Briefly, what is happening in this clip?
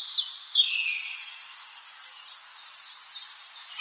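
Songbirds singing in a nature-sound recording.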